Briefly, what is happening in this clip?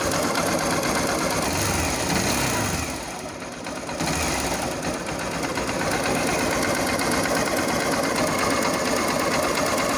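Hero Xtreme 200S's single-cylinder engine running at idle, picked up close to the cylinder head.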